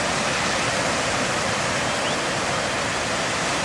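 Ocean surf breaking and washing up the beach: a steady, unbroken rushing noise.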